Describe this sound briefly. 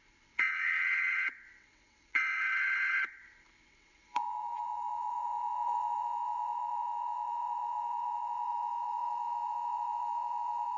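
Emergency Alert System SAME header.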